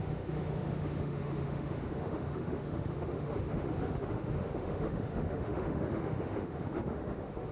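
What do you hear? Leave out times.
Motorcycle running along a street, heard from the rider's seat.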